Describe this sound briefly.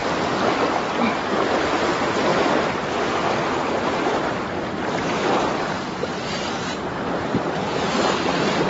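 Steady hiss of wind and small waves at the shore.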